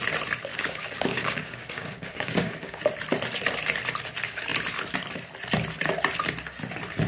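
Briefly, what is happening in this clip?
Eggs being beaten by hand with a plastic balloon whisk in a plastic bowl: a quick, unbroken run of whisk strokes through the liquid egg.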